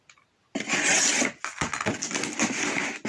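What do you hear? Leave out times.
A parcel being torn open by hand: a black plastic bag wrapping crinkling and rustling, with tearing of the packaging.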